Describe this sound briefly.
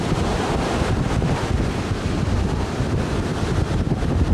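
Ocean surf breaking on the beach, mixed with steady wind buffeting the microphone.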